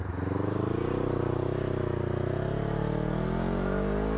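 Motorcycle engine with a Leovince LV10 aftermarket exhaust pulling away from a stop and accelerating, its note rising steadily.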